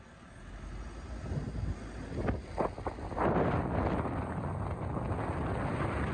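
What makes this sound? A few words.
vehicle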